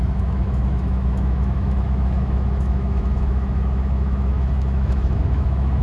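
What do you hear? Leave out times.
Inside a Mercedes-Benz taxi cruising along an open road: a steady low engine drone with road and wind noise.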